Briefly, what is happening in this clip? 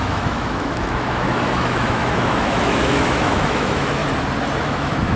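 Road traffic driving past: vans and cars passing one after another, a steady rush of engines and tyres that swells and fades as each vehicle goes by.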